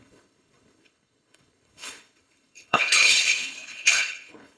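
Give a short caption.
Kitchen knife scraping and knocking against a metal baking tin while cutting a sheet cake in it. A few light knocks come first.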